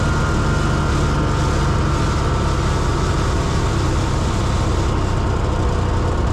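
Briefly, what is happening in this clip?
Snowmobile engine running at a steady cruising speed, with a steady high whine over its low drone.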